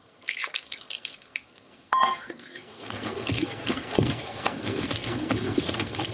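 Water poured from a steel vessel splashing onto wet grated coconut in a stone grinder, with a sharp metallic clink just under two seconds in. Then the stone pestle turns in the stone mortar, a continuous wet grinding and sloshing as the coconut is ground to a paste.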